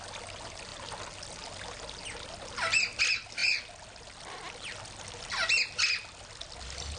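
Yellow-collared macaw giving two groups of three short, loud calls, about three seconds in and again about six seconds in, over a steady trickle of running water.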